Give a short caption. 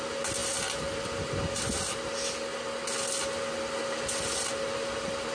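Stick (arc) welding on a truck's steel exhaust pipe: the arc crackles and hisses in short bursts, struck over and over as the pipe is tacked, with a steady hum beneath.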